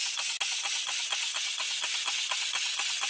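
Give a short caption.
Single-cylinder compressed-air engine running, its air exhaust hissing in quick, even puffs.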